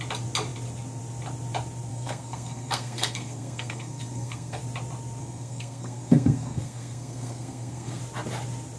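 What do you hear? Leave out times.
Scattered light clicks and taps of small hand tools and screws as fasteners are tightened on plastic brackets mounted to a plywood board.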